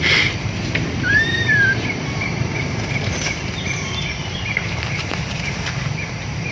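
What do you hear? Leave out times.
Forest ambience.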